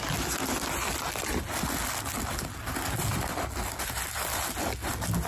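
Tissue paper crinkling and rustling irregularly as scrunchies are pushed into a gift cup lined with it.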